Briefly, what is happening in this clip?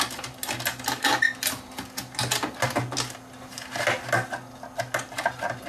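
Irregular light clicks, taps and clatter of parts being handled as a CRT monitor's circuit board, plug and controls are refitted during reassembly, with a faint steady low hum underneath.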